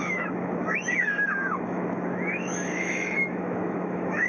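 Airbus A320 cabin noise in flight: a steady rush of engine and airflow noise with a low hum. Over it a small child cries in four high wails that each rise and fall.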